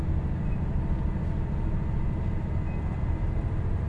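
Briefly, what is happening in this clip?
Cabin sound of a KiHa 110-series diesel railcar (KiHa 112) with a Cummins engine, running between stations.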